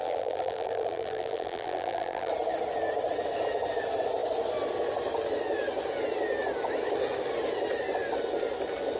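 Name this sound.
RC truck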